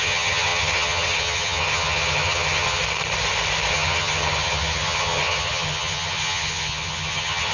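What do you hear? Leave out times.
Hot copper ingot quenched in a bucket of water: the water sizzles and hisses steadily as it boils against the metal.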